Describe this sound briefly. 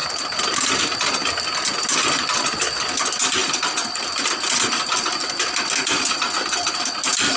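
Motor-driven rotisserie spit turning, its chain and sprocket drive clicking and rattling continuously, with a steady high tone underneath.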